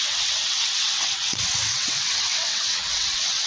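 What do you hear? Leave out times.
Steady hiss of light rain falling.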